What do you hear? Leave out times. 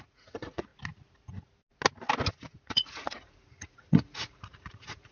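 Scattered small clicks, taps and knocks from hand tools, wire and the metal parts of a homemade crystal radio being handled on a workbench, with a faint steady hum underneath.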